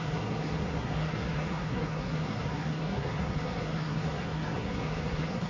at the Freeport entrance, Birżebbuġa, Malta, cranes moving
(SD702 DPA4060)
Birżebbuġa, Malta, 3 April 2017, 12:10